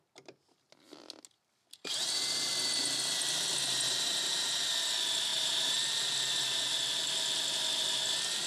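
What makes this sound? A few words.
power drill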